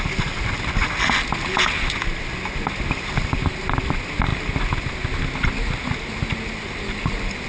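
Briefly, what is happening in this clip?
Fast, choppy river water rushing and splashing around a moving canoe, with scattered small knocks and slaps against the hull.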